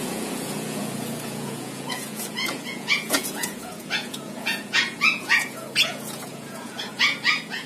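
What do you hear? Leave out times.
Javan mynas calling.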